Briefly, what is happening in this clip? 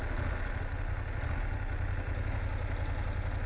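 BMW F 850 GS parallel-twin motorcycle engine running steadily in third gear at low speed.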